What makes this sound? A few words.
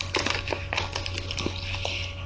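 plastic packaging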